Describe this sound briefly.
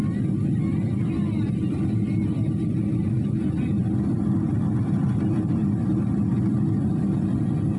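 Boeing 777 cabin noise during the climb: the jet engines and rushing airflow heard from a seat over the wing, a steady low rumble that does not change.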